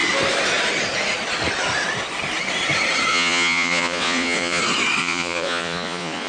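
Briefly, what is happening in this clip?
Radio-controlled race cars lapping a track.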